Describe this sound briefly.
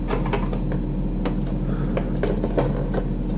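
Light plastic clicks and taps as a tinted clear-plastic roof panel is pressed and worked into a model car's plastic roof frame, the panel refusing to seat. The clicks come irregularly.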